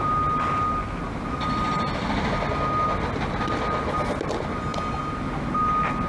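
Windmill softball pitch thrown as a curveball: a few sharp smacks, the loudest about four seconds in, with the release and the ball into the catcher's mitt. A faint steady high whine sits under it.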